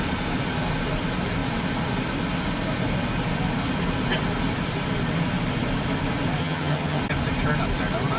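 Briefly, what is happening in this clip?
Steady low rumble of a car's engine and tyres on the road, heard from inside the moving car's cabin, with a few brief clicks.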